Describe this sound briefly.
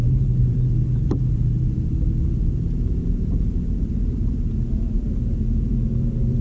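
A small motor humming steadily over a low rumble.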